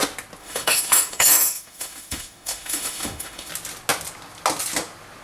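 Kitchen handling sounds: a series of sharp knocks and clinks against a stainless steel mixing bowl and utensils, about half a dozen spread over five seconds, with lighter rattling between them.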